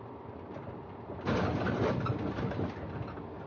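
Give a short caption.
A microbus-based dual-mode vehicle running in bus mode on the road, heard from inside the cabin: engine and tyre noise, with the engine note shifting in pitch.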